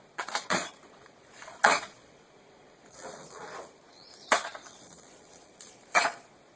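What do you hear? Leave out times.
Irregular clatter of knocks and metallic clinks as objects are handled and moved around the front of an old van.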